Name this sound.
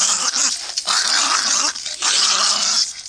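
dog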